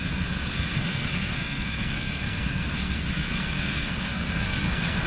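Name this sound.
motorcycle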